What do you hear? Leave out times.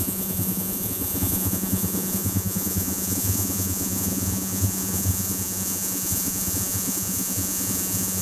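Ultrasonic cleaning tank running.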